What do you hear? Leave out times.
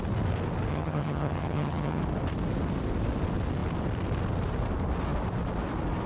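Loud, steady wind noise buffeting the camera microphone on a motorcycle at cruising speed, with the low drone of the Honda CBR650R's inline-four engine underneath.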